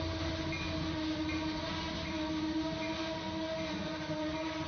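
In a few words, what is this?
train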